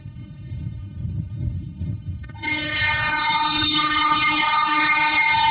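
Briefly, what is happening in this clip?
Horn of an approaching Vande Bharat Express trainset.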